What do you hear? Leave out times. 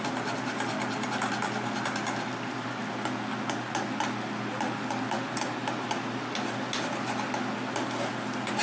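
Fish simmering in a bubbling sauce in an aluminium saucepan on a gas burner, with the metal spoon clinking against the pan again and again as the sauce is spooned over the fish.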